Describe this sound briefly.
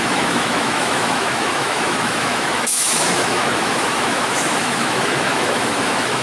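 Steady hiss of classroom room noise.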